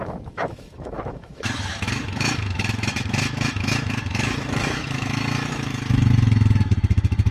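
Honda CG 125's single-cylinder four-stroke engine starting about one and a half seconds in and running at idle, then revved higher and louder about six seconds in.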